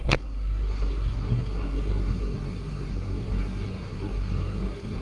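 Boat engines under way at speed, a steady low drone over the rush of water along the hull. Two sharp knocks come right at the start.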